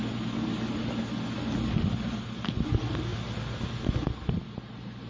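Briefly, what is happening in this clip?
Steady electrical hum of aquarium equipment, such as a pump or powerhead, under an uneven low rumble, with a few soft knocks.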